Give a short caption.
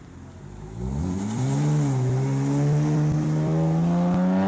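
BMW 1M's twin-turbo straight-six, breathing through an Akrapovič exhaust, idling steadily with a low hum.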